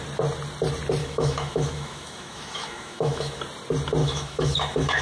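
Marker pen writing on a whiteboard: a run of short taps and scrapes as numbers are written, a few per second, with a pause of about a second near the middle. A faint steady low hum lies under it.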